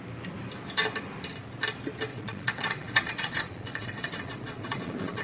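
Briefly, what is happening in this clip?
Hand screwdriver driving the screws that fasten a flue flange to the rear outlet of a wood-stove oven: faint, irregular clicks and scrapes of metal, with a few sharper clicks.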